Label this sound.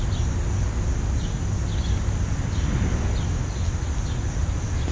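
sparrow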